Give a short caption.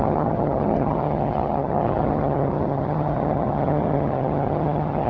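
Self-serve car wash high-pressure wand spraying water onto a car, a steady rushing spray.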